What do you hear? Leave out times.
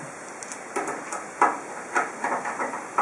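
Phillips screwdriver turning a screw into a PC case's metal back panel to fasten the power supply: a string of faint, irregular clicks and scrapes, metal on metal.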